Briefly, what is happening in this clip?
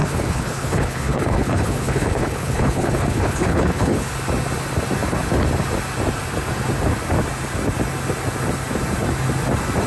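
A boat's outboard motor running under way, with the wake spraying and splashing behind the boat and wind buffeting the microphone.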